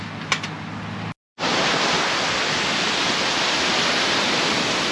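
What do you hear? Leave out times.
Wind and surf noise on the beach: a steady, even rush.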